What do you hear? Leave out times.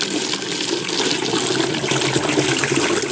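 Kvass mixture of water, sugar, yeast and chicory pouring in a steady stream from a bowl through a funnel into a plastic bottle, splashing into the liquid as it fills.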